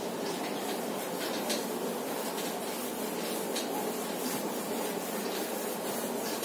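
A cloth wiping marker writing off a whiteboard: faint repeated rubbing strokes over a steady background hiss.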